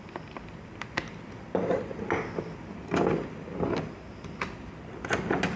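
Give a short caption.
Small hand tools and plastic phone parts being handled on a work mat.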